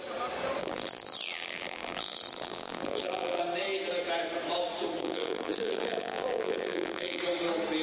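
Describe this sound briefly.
Spectators cheering and shouting in an indoor swimming pool hall during a race finish.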